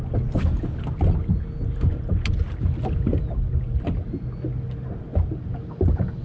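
Bow-mounted electric trolling motor humming steadily on a bass boat, with small waves slapping the hull in irregular knocks and splashes.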